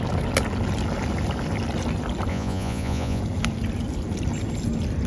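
Water poured from a plastic bottle into a pot of pork ribs and herbs cooking over a wood fire, a steady pour, with two sharp clicks.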